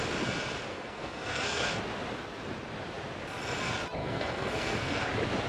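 Wind buffeting the microphone in gusts over the rush of churning wake water behind a boat under way, its twin outboard motors running underneath.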